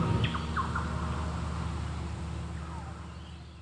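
A few short bird chirps, with a faint falling call later, over a faint hiss of bush ambience that fades out.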